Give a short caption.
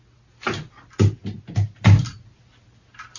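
A quick series of five or six dull knocks and thumps.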